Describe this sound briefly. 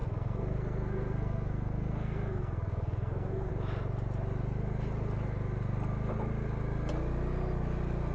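Bajaj Dominar 250 motorcycle's single-cylinder engine running steadily under way, with small rises and falls in pitch.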